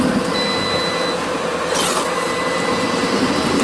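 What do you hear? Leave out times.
Melbourne tram running along its track, heard from inside the passenger cabin: a steady rolling rumble with a few sharp knocks from the wheels and rails.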